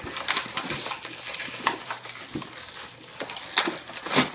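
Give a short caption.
Toy packaging being handled and pulled open: clear plastic packaging crackling and a cardboard box being worked, with irregular knocks and clatter on the tabletop.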